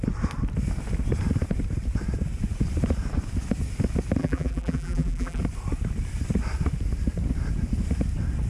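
Wind buffeting a helmet-mounted camera's microphone as a mountain bike descends a dirt trail at speed, with a constant irregular clatter of knocks and rattles from the bike running over roots and bumps.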